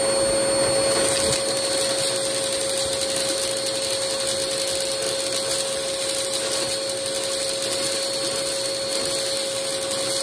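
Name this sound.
vacuum cleaner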